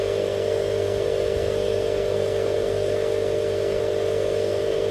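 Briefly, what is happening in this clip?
Spray-painting equipment's motor running steadily and loudly: a constant drone over a low hum, with no change in pitch or level.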